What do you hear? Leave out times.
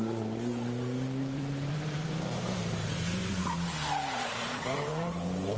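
Rally car engines revving hard, their pitch climbing and falling through gear changes.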